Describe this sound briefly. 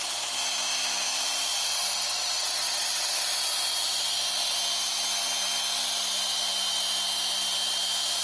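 SPTA 15 mm dual-action polisher with a yellow foam cutting pad running steadily as it works compound into car paint, the cutting stage of swirl-mark correction.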